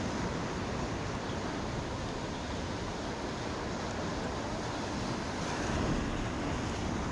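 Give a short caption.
Ocean surf breaking and washing over shoreline rocks: a steady rush.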